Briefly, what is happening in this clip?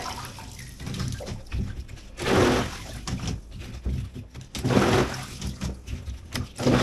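Water sloshing and splashing in a utility sink as plastic egg trays are washed by hand in rubber gloves.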